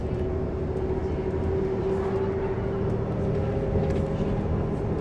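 Bus running on the road, heard from inside the saloon: steady engine and drivetrain drone over road rumble, with a whine that edges slightly up in pitch as the bus gathers speed.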